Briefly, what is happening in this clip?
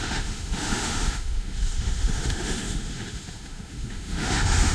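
Wind rumbling on the microphone while skiing down a groomed piste.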